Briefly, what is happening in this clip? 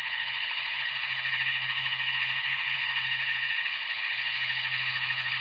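Blade Nano S3 micro RC helicopter hovering close overhead: a steady, high-pitched motor whine over a low rotor hum that swells and fades.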